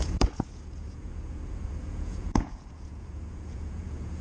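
An axe chopping into a wood round on a chopping block, with sharp single chops about half a second in, about two and a half seconds in, and again right at the end. A lighter knock follows just after the first chop.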